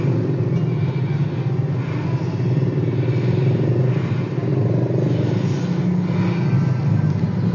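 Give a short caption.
Steady low rumble of a car heard from inside its cabin as it creeps along in heavy traffic.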